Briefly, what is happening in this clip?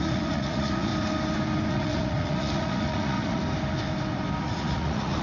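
Self-propelled forage harvester chopping maize for silage, with a tractor running alongside: a loud, steady machine drone with a high whine.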